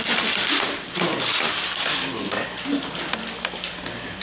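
Scattered sharp clicks and knocks with short bursts of rustling: handling noise on stage.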